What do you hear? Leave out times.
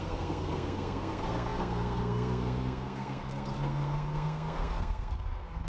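Honda S2000's four-cylinder engine on its stock exhaust, pulling under acceleration.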